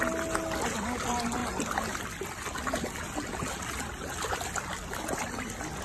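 A dense crowd of fish thrashing and splashing at the water surface as they compete for food thrown in by hand: a steady churning wash of water with many small sharp splashes and slaps.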